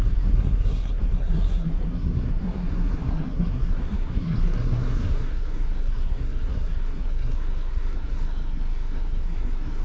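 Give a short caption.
London bus engine running with a steady low rumble, heard from on board.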